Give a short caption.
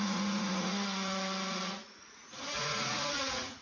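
Electric hand drill boring into plywood.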